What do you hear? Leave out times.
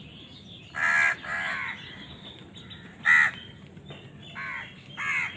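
A flock of house crows cawing over and over, many harsh calls overlapping, as they squabble over food.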